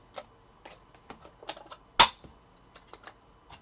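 Hard plastic trading-card holders clicking and clacking against each other and on the tabletop as they are handled and stacked. It is an uneven string of sharp clicks, the loudest right at the start and about two seconds in.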